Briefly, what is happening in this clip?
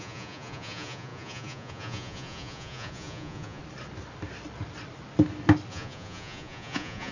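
Sheet of origami paper being folded and creased by hand: soft rustling with scattered sharp crackles of the paper.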